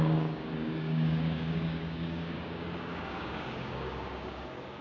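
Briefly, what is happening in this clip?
A passing motor vehicle's engine hum.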